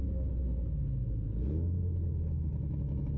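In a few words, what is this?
car engine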